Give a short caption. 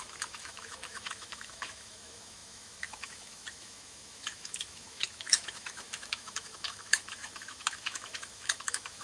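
Badger crunching peanuts: irregular sharp crunches and clicks coming in bursts.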